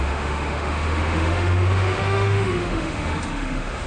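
A motor vehicle's engine running over a steady low hum, its pitch rising and then falling back, loudest about two seconds in.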